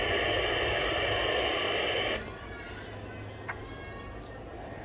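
A loud, steady buzzing drone that stops abruptly a little over two seconds in, leaving quieter outdoor ambience with a single short click.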